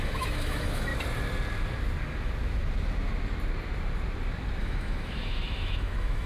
Hankou Road, Shanghai - In the corner of the road
In the corner of the road, The crowd, Bicycle brake sound, Traffic Sound, Binaural recording, Zoom H6+ Soundman OKM II
Shanghai, China, 25 November 2013